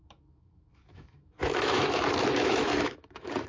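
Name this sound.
plastic toy parts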